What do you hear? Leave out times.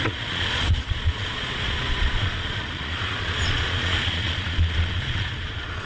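Suzuki RM250 two-stroke motocross engine heard onboard, revving up and backing off repeatedly as the bike rides the track, with a heavy rumble of wind and bumps on the microphone.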